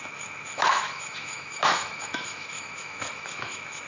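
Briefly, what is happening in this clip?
Badminton rackets hitting a shuttlecock in a rally.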